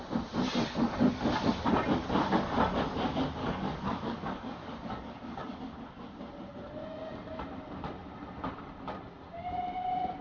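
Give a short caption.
Steam-hauled train approaching and passing close by.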